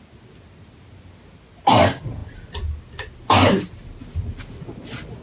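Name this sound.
sneeze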